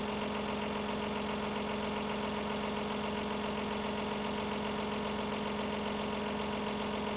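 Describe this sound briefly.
Washing machine running with a steady, unchanging motor hum: a low drone with higher tones over it.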